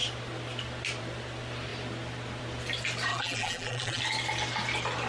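Bottled water poured from a plastic bottle into a tumbler packed with ice cubes, the splashing starting about halfway through. Before it, a few sharp clicks as the plastic bottle is handled, over a low steady hum.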